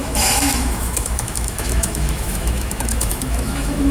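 Typing on a computer keyboard: a quick run of keystroke clicks from about a second in, with a short hiss just before the typing starts, over a low steady hum.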